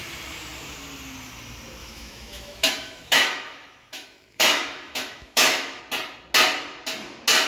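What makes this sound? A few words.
power tool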